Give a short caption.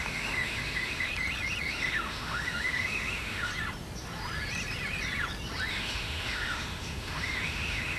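Songbirds singing, with many chirps and trills overlapping, and a few sharp clicks in between.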